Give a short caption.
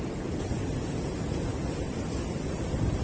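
Steady rushing of river water pouring over a low concrete weir spillway.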